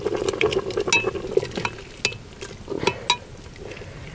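A metal ladle stirring stew in a metal couscous pot, clinking sharply against the pot with a brief metallic ring several times.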